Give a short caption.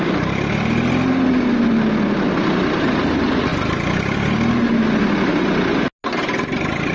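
An engine running steadily with a low rumble.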